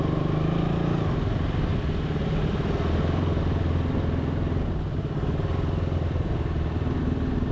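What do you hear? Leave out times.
Motorcycle engine running while riding.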